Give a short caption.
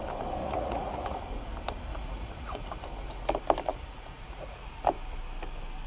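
Hard plastic fairing panel and wiring being handled by hand.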